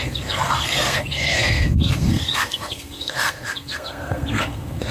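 Muscovy ducklings peeping with many short, high chirps. A single low thump comes about two seconds in.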